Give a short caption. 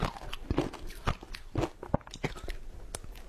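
Matcha-coated ice crunching as a spoon digs through it in a plastic tub and it is bitten and chewed.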